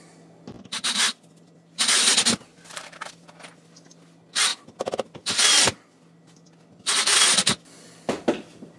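Power drill-driver run in about six short bursts, driving screws to fasten a wooden scab behind the sheetrock as a backing for the patch.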